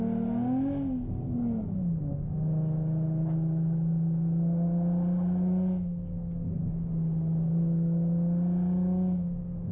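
Infiniti G35 coupe's VQ-series V6 through a loud aftermarket exhaust, heard from inside the cabin. The revs climb in the first second, fall away by about two seconds in, then pull again at a steady, slowly rising pitch. It eases off briefly around six seconds in and again near the end.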